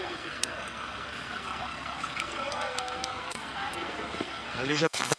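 Distant people talking over a steady background noise, with a few light clicks. Just before the end a brief louder sound, then the sound cuts out abruptly.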